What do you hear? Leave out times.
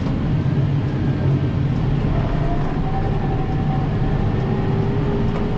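Kubota M7060 tractor's diesel engine running steadily while it works an 80-inch Pronovost snowblower through heavy wet snow, with a few sharp clicks or knocks.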